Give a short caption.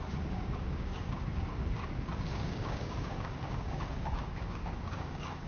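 Horses' hooves clip-clopping on a paved street, many strikes in quick succession, over the low steady running of a vehicle engine.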